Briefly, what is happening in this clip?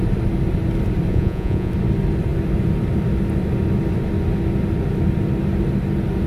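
Airbus A319-132's IAE V2500 turbofan engines at taxi power, heard inside the cabin: a steady rumble with a low engine whine.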